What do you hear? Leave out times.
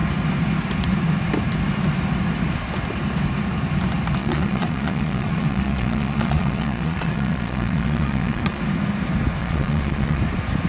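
A vehicle engine idling with a steady low hum, with a few faint clicks scattered through it.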